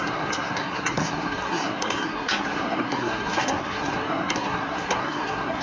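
People eating rice by hand from paper plates: quiet chewing and fingers squishing food, with scattered small clicks, the sharpest about two seconds in. A steady low hum runs underneath.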